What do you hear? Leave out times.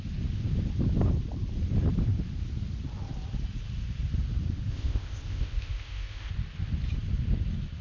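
Wind buffeting an action camera's microphone: a loud, steady low rumble with gusty swells.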